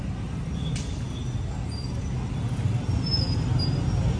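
Road traffic noise: a steady low rumble of vehicles that gets louder near the end.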